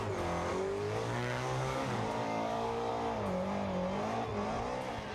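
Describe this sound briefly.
A 1,000-horsepower Formula Drift car's engine heard from inside the car, held at high revs with repeated sharp dips and climbs as the driver works the throttle through a drift, over tyre noise and squealing as the car slides sideways.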